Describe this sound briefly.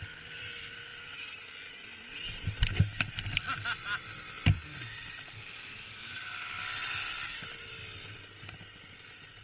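Dirt bike engine revving up and down as it is ridden.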